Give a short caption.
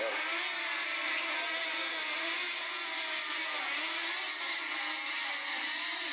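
Propellers of a small DJI quadcopter drone whining close by as it descends to land, the pitch of the whine wavering up and down as the motors adjust.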